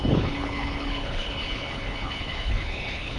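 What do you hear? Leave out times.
Electric motor and propeller of a ParkZone P-47 RC plane whining steadily overhead in flight.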